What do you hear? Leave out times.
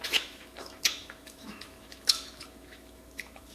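Close-up eating sounds: someone biting and chewing sauce-coated corn on the cob, with irregular wet clicks and lip smacks.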